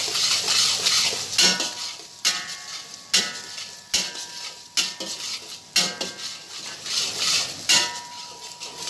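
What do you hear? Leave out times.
Eggs sizzling in hot oil in a steel wok while a metal wok spatula scrapes and stirs them.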